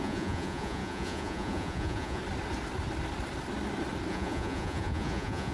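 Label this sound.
background noise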